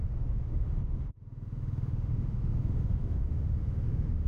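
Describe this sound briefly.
Royal Enfield Classic 350 single-cylinder motorcycle engine running steadily while riding.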